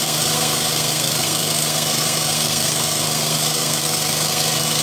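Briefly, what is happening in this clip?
Small petrol engine of a portable water pump running steadily, with water gushing from its discharge hose as it pumps the pond out.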